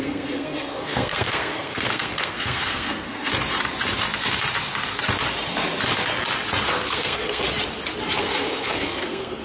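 Rapid, irregular clicking and clattering from a homemade remote-controlled robot, its servo-driven plastic construction-kit arm and parts rattling as it moves, thinning out near the end.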